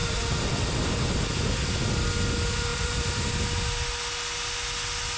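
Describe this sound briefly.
Dremel rotary tool running at high speed with a steady whine, its rounded bit grinding a notch into the ECU casing.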